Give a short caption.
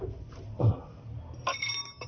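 Metal clinks and knocks from hand tools and steel parts being handled while working on the Mitsubishi L300's steering idler arm.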